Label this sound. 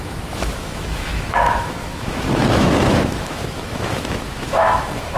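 bounce house vinyl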